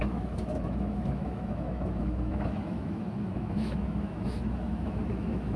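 JCB 3DX backhoe loader's diesel engine running steadily under load while the backhoe arm swings down and digs into soil. Two short hisses come about three and a half seconds in.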